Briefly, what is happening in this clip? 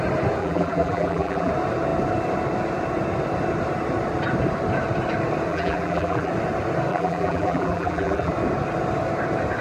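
ROPA Maus beet cleaner-loader working a sugar beet clamp: its pickup, cleaning rollers and conveyors rattle steadily with tumbling beet over the running engine, with a steady mechanical whine throughout.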